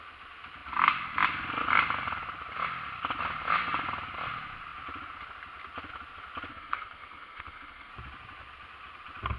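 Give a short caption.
Honda CRF dirt bike's single-cylinder four-stroke engine running faintly at low revs.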